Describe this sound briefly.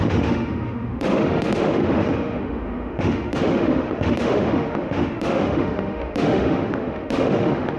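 Mystical Fireworks "All Yellow" 29-shot fireworks cake firing its shots of large floral bursts in quick succession.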